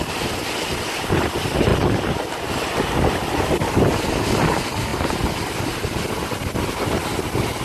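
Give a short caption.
Strong gusty wind buffeting the microphone, over the hiss of car tyres passing on a rain-soaked road.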